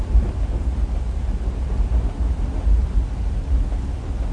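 Low, continuous rumble of a train running, heard from inside the carriage, its level swelling and easing slightly.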